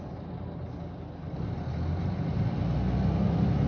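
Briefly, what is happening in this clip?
Van Hool AG300 bus heard from inside.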